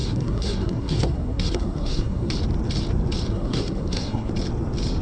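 Fly line being stripped in by hand through the rod guides in quick, even pulls, each pull a short rasping zip, about two to three a second: a fast stripping retrieve of the fly.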